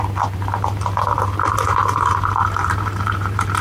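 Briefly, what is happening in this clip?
Hot water poured in a thin stream from an electric kettle into a mug: a faint trickle with small splashes, over a steady low hum.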